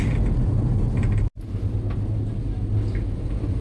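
Low, steady rumble inside a Maokong Gondola cabin as it rides the cable, with a few faint ticks. It cuts out abruptly about one and a half seconds in, then resumes.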